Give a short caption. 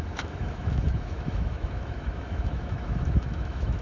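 Off-road vehicle running across rough desert ground: a continuous low rumble with crackles and gusts.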